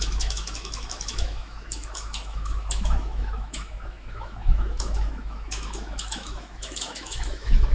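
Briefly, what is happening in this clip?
Computer keyboard being typed on: irregular runs of key clicks as code is entered and deleted.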